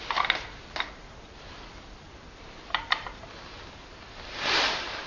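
Small metal parts clicking and knocking as timing chain guides are fitted by hand to the front of a Mercedes M113 V8 engine block: a few light clicks near the start, two sharp clicks about two and a half seconds in, then a brief scraping rustle near the end.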